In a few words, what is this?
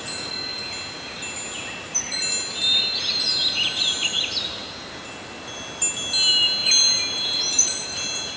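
birds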